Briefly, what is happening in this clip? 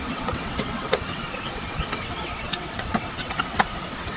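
Socket wrench working the wheel nuts of a car's rear wheel.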